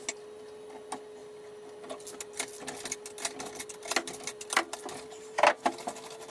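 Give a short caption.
Hand tools clicking and knocking irregularly as spark plugs are unscrewed from a car engine.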